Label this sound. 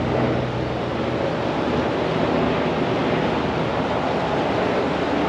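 wind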